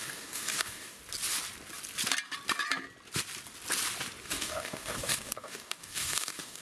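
Footsteps crunching through dry dead leaves and twigs, an uneven step every half second to a second.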